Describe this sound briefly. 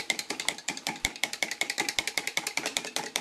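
Eggs being whisked by hand in a plastic cup.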